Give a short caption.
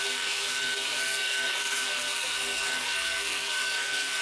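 Vacuum cleaner running steadily with a constant high whine, its wand sucking up dust and debris from the bare floor screed where parquet boards have been lifted.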